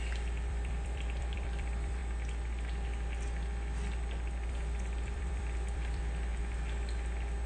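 Sauce simmering in a pot on the stove: faint bubbling and light crackle with scattered soft ticks, over a steady low hum.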